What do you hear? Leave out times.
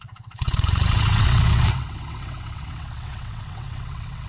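Captain 250 DI compact tractor's diesel engine running steadily as it pulls a tine cultivator through the soil, growing gradually louder as it approaches.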